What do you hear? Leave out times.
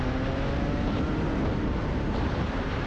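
Rotax 125 single-cylinder two-stroke kart engine at racing speed, recorded onboard.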